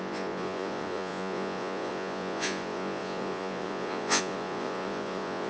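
Small metal pocket-knife parts clicking and clinking as they are handled and set down on a wooden workbench, over a steady low room hum: a few light clicks, the loudest about four seconds in with a brief metallic ring.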